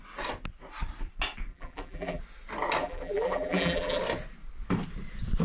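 A metal spoon scraping and clinking in a metal pot and on a metal tray as cooked rice is dished out: a string of short scrapes and knocks, busiest in the middle, with two dull thumps near the end.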